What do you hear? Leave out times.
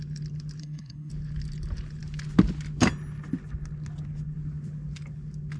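Boat motor humming steadily at low speed.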